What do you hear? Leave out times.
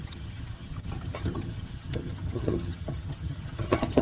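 Chestnuts roasting in a pan: irregular crackling and small clicks.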